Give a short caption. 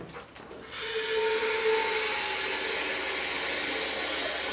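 A few knocks and clicks.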